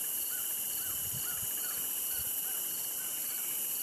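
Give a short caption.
Insects chorusing in the evening: a steady high trill and hiss.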